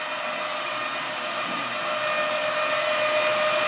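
Machinery running steadily: an even whirr with a steady whine, growing slightly louder in the second half.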